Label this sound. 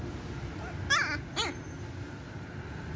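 puppy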